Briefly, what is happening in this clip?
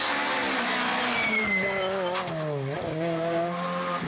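Rally cars driven flat out one after another, among them a Peugeot 106 and a Suzuki Swift. The engines rev hard, their pitch climbing and dropping with each gear change and lift, with gravel sprayed from the tyres through the corner.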